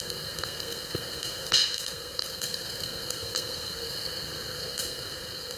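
Wood campfire crackling with scattered sharp pops, the loudest about one and a half seconds in, over a steady high insect trill.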